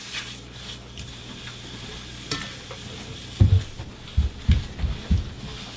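Sausage sizzling as it browns in a cast iron skillet over medium heat, stirred and broken up with a utensil. A run of dull knocks about three and a half seconds in.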